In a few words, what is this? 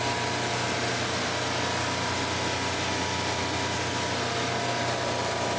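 welder generator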